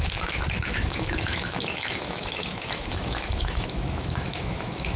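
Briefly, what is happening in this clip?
Corn pakoras deep-frying in hot oil in an iron kadhai: a continuous crackling sizzle of many small pops. A wire-mesh skimmer stirs and turns them in the oil.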